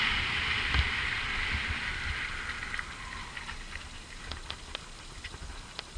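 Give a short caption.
Mountain bike riding downhill.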